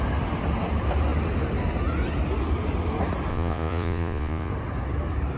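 Outdoor city ambience on a busy pedestrian waterfront: a steady low rumble with faint, scattered voices of passers-by.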